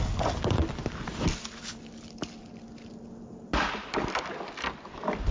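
A dead tree crashing down into deep snow: a loud crash at the start, falling away over about a second with a couple of cracking knocks after it. A second run of cracks and knocks follows later, ending in a heavy dull thud near the end.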